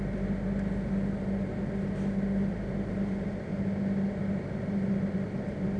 Biergarten, Tempelhofer Feld, Berlin - generator hum
the nearby Biergarten is powered by a diesel generator engine. checking the redundant sonic pattern by moving here and there. not exactly exiting, but since the beer garden seems to be established, it's sounds have become part of the soundscape at this spot, so.
(Sony PCM D50, DPA4060)